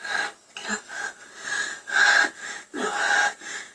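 Heavy, uneven breathing with gasps, coming in short bursts.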